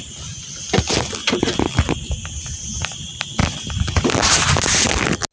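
Irregular clicks and knocks of hands handling catch and tackle on a wooden boat, then about a second of dense rustling near the end. A steady high insect drone sounds in the background.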